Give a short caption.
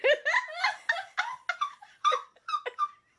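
A woman laughing hard in rapid high-pitched bursts.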